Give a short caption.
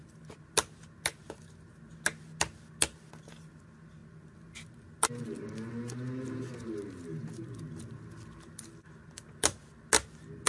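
Slime being folded, poked and kneaded by hand, giving irregular sharp clicks and pops as trapped air bursts, over a softer squishing sound that swells in two longer stretches.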